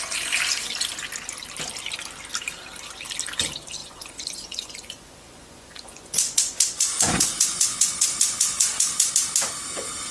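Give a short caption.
Water poured into a stainless steel pot of beef short ribs and vegetables.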